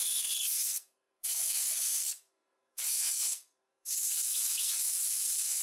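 Compressed-air blow gun blasting air through a brake bleed nipple to clean it out: four hissing blasts, the first already running and stopping about a second in, the last the longest at nearly two seconds.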